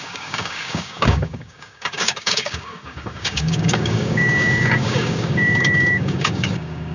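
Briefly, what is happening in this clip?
Inside a Toyota pickup's cab: a door thud and jangling keys.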